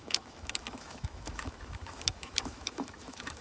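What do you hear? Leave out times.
Handling noise from a handheld phone being carried across a golf course: many irregular sharp clicks and knocks over low wind rumble on the microphone.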